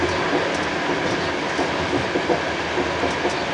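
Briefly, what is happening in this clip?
Passenger train running at speed, heard from inside the coach: a steady rumble with the wheels ticking over the track.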